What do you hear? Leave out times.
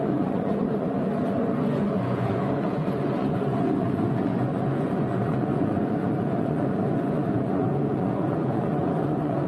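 Small open-car tourist train running along its track: a steady, unbroken running noise of the train and its carts, with a faint constant motor hum.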